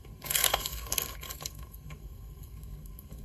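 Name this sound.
paper wrapper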